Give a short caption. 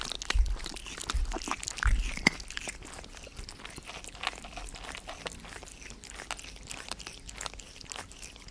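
A very young kitten crunching and chewing dry kibble from a small ceramic dish: irregular small crunches and clicks.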